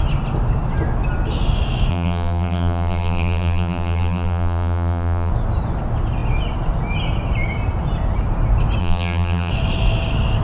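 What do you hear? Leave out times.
Steady low rumble of wind and road noise from a moving motorbike.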